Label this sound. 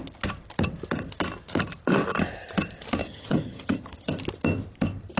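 leaf blower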